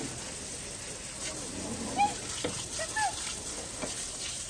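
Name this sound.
hose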